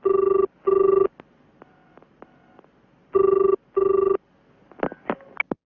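Telephone ringing in the British double-ring pattern, ring-ring twice. A few sharp clicks near the end, as the receiver is picked up.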